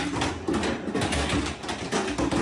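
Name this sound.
footsteps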